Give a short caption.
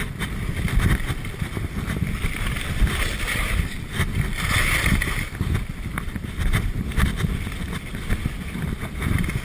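Skis scraping and carving over hard, chopped snow in a fast descent, the noise surging with each turn, under wind rushing over the camera's microphone.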